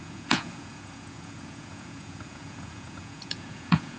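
Two sharp computer mouse button clicks, about half a second in and again just before the end, with a faint tick between, over near-silent room tone: the button pressed and then released as a drag is made across the screen.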